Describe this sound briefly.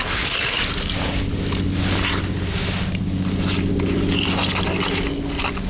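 Small hand cultivator fork scraping and crunching through wet gravelly sand and shells.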